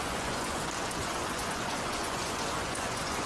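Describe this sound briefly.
Steady gentle rain: an even hiss of falling rain dotted with scattered sharp drop ticks.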